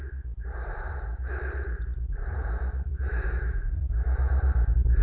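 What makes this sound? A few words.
breathing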